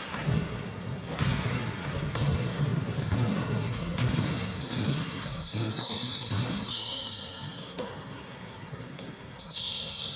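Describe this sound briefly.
Basketball game on an indoor court: the ball bouncing, sneakers squeaking in many short high squeals, and players' voices.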